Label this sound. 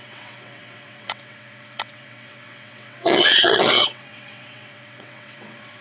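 cough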